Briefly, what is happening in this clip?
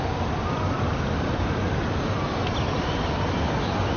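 Outdoor city ambience.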